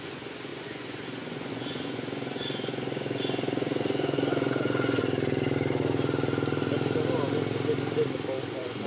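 An engine passing by, growing louder to a peak about halfway through and then fading. There are a few short chirps early on and wavering calls or voices near the end.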